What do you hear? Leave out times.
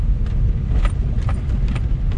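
Car driving on a wet road, heard from inside the cabin: a steady low rumble of engine and tyres, with scattered light clicks.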